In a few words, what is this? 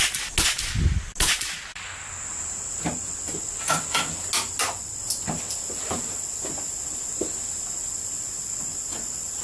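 gunshot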